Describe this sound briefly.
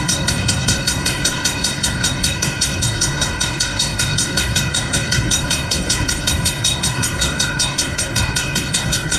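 Railroad crossing bell, 1960s equipment original to the crossing, ringing steadily with rapid, even strokes while the crossing is active.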